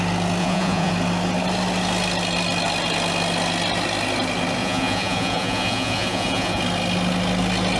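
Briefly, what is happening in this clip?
A New Holland 445T/M2 4.5-litre four-cylinder turbo diesel in a 2001 New Holland LB75B backhoe running.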